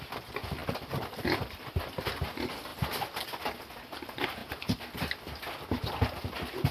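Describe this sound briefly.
Close-up wet chewing and lip-smacking as ripe papaya flesh is bitten and eaten: a run of soft, irregular clicks and smacks.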